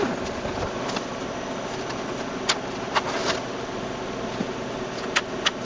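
Clear plastic window of a soft-sided laser enclosure rustling as it is pulled back, then a few sharp light clicks as thin laser-cut plywood pieces are handled on the metal honeycomb bed, over a steady background noise.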